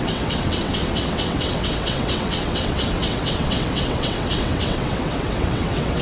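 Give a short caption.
A faint chorus of night crickets: a steady high-pitched chirring.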